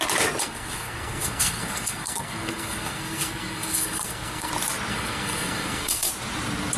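Refuelling handling noises: the pump nozzle put back, then the plastic fuel cap of a UAZ Patriot screwed onto the filler neck. Scattered small clicks and knocks, with two sharp clicks close together about five and a half seconds in.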